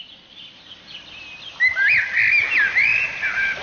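Birdsong: many short whistled chirps gliding up and down over a soft steady hiss, fading in and growing much louder about two seconds in.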